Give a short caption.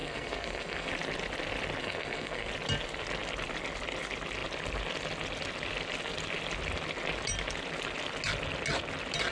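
Food frying in a pan with a steady sizzle.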